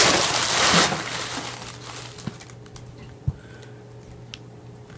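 Plastic packaging crinkling and rustling as it is handled, strongest for the first second or two and fading out, followed by a few faint, separate clicks.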